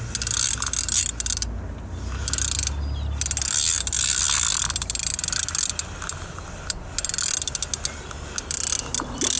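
Fishing reel ratcheting in stop-start runs of rapid clicking while a hooked carp pulls hard against the line.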